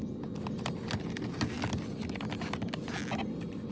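Small clicks and taps from fingers handling a football helmet's pads and plastic parts, with a brief scratchy rustle about three seconds in, over a steady low hum.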